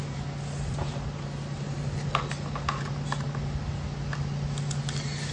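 Steady low hum, with a few faint clicks and taps of a screwdriver on a two-stroke string trimmer's plastic engine housing as it is worked at the muffler.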